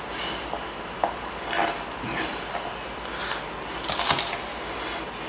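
Kitchen knife slicing bird-eye chilies on a cutting board: quiet, irregular light knocks with some scraping.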